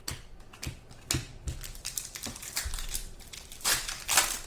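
Foil trading-card pack wrapper crinkling while cards are handled. A run of short crackles and light snaps, loudest near the end.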